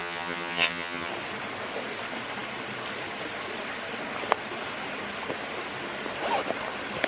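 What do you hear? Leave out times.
Steady rush of flowing water, with a few brief clicks and taps of small objects being handled scattered through it.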